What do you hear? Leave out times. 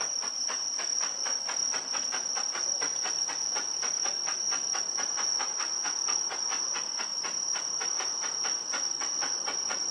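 Crickets chirping in a steady, high, rapidly pulsing trill, the loudest sound throughout. Under it is a low hiss from a ground bengal flare burning.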